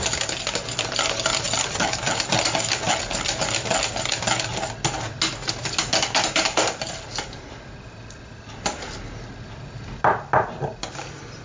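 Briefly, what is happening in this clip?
Wire balloon whisk beating a thick flour-and-water batter in a glass bowl: a fast, steady clatter of the wires ticking against the glass.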